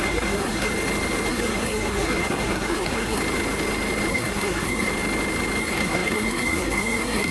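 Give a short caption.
Rice combine harvester engine running steadily under load, with a constant high whine over a low, even drone.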